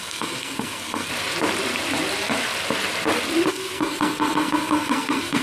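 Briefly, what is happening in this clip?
Peas, tomatoes and freshly added spice powders frying in a pan, with a low sizzle and scattered sharp clicks.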